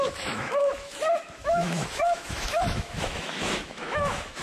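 Rabbit hounds barking in a string of short, ringing barks, about two a second with a short pause partway through, the voice of dogs running a rabbit's trail. A sharp click near the end.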